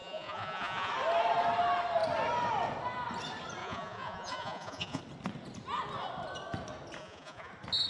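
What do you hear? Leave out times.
A basketball being dribbled on a hardwood gym court, with scattered knocks of play and voices of players and spectators in a large hall.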